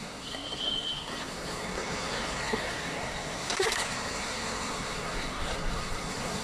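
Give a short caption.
Street background with road traffic going by, over which steel utensils at a juice stall clink and knock now and then.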